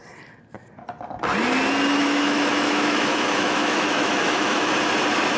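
Food processor motor starting about one and a half seconds in after a few light knocks, quickly spinning up and then running steadily with a whine, its blade chopping dry rolled oats into a coarse flour.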